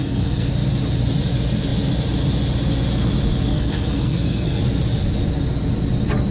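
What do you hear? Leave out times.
Takeuchi TB1140 crawler excavator running and working, its engine steady under a constant high whine, with the clanking of steel tracks as it travels and the arm and bucket moving.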